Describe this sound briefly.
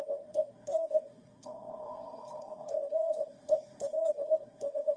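Morse code (CW) from an amateur radio transceiver: a steady mid-pitched tone keyed on and off in dots and dashes, with band noise hissing in some of the pauses between characters and faint clicks.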